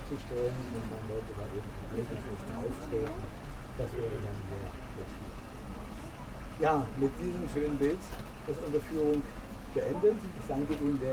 Berlin, Gardens of the World, Japanese Garden - fish turns into a dragon
a tourguide explains that a Japanese garden should be looked as a 3D landscape image and that it normally conveys a legend. He also mentions the meaning of particular elements - depending on the lay out and direction of the grooves raked in the fine stones on the ground some elements represent a living creature and other inanimate objects.